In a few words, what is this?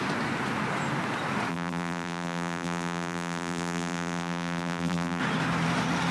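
vehicle engine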